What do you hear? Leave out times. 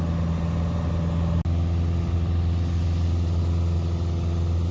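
Piper Cherokee 140's four-cylinder Lycoming engine and propeller in steady cruise, a loud, even drone heard inside the cabin.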